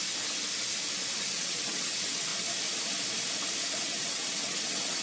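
Kitchen sink faucet running: a steady, even rush of water.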